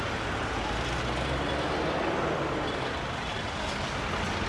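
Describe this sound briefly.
Road traffic: buses and cars passing, with a steady low engine rumble and road noise.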